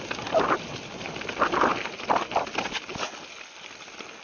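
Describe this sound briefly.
Mountain bike riding fast down a dirt-and-stone singletrack.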